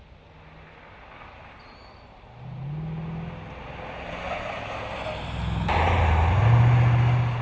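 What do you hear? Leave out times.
Jeep Grand Cherokee engine accelerating hard through the gears, its pitch climbing and dropping back at each shift, across several edited shots.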